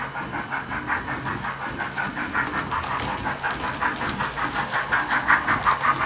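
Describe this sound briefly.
Sound decoder of an H0-scale Roco model of the DB class 023 steam locomotive playing steam-locomotive chuffing through its small speaker.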